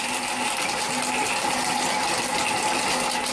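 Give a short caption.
Miniature steam locomotive's injector running.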